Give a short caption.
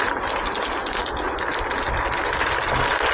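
Bicycle being ridden: a steady rush of tyre and wind noise with light rattles and clicks from the bike.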